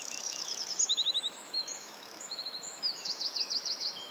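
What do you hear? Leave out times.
Several songbirds singing and chirping, with many quick high trills and repeated notes over a steady background hiss.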